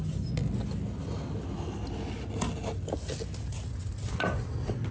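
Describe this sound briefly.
Sharp taps and scrapes of a steel chisel splitting thin boards into strips.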